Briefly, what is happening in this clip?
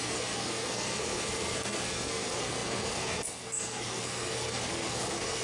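Steady hum and rushing hiss of reef-aquarium equipment such as pumps and filtration.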